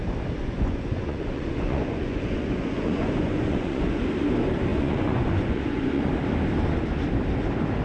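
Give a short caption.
Wind buffeting the microphone: a steady low rumble with no breaks.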